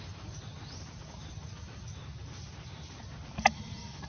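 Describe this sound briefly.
Baby macaque's thin, high-pitched crying calls, faint over a steady low rumble.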